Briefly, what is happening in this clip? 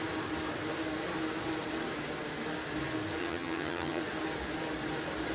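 Mountain bike tyres spinning on a set of bicycle rollers under steady pedalling: a constant whirring drone with a steady hum.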